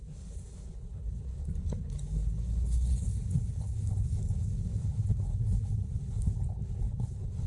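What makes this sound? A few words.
car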